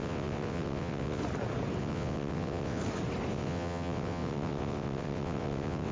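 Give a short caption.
River rapids.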